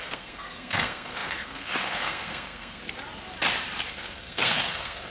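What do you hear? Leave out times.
Machete slashing through ferns and undergrowth.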